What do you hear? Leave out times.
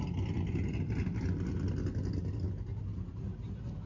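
Pickup truck engines running at close range with a loud, steady deep rumble. People's shouts and whoops come over it in several short bursts in the first two-thirds.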